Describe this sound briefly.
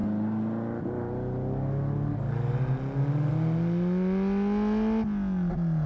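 Ferrari 308 GTB Group 4 rally car's V8 engine accelerating hard, its pitch climbing through the revs.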